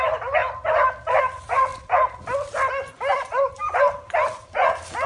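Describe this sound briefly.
A pack of rabbit hounds baying on a running rabbit's track. A few short bursts of calls come first.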